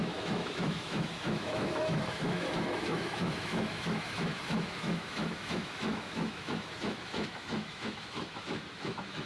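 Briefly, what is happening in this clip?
Caledonian Railway 439 Class 0-4-4T steam tank engine working hard past.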